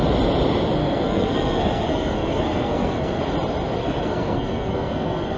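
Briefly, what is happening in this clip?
Sea surf washing and surging against coastal rocks, a steady rushing noise that swells and eases gently. Wind on the microphone adds a low rumble.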